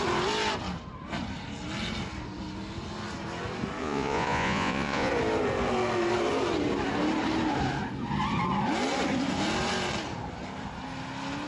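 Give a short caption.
Ford Mustang RTR drift car sliding through a drift run, its engine revving up and down over and over as the throttle is worked, with tyres squealing and skidding.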